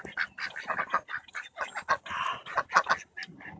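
Ducks quacking repeatedly in a rapid run of short calls, with one longer, rougher call about two seconds in.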